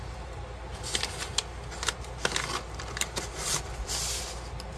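Paper rustling as a stiff printed journal card is handled and slid into the pages of a handmade paper journal: a scatter of small sharp paper ticks and crinkles, with a longer sliding rustle about three and a half seconds in.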